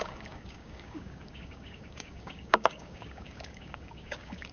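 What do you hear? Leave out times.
Hands and bare feet working through wet mud and shallow muddy water: scattered squelches, small splashes and sharp clicks.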